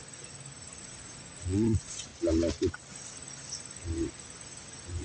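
A high-pitched insect trill of rapid, even pulses, steady apart from a short break or two, with a few faint low sounds between about two and three seconds in.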